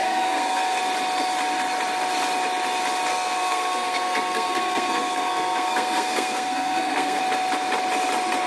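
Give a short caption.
KiHa 185 diesel railcar's engine and running noise, sped up so its drone sits as high steady tones that slide slightly downward.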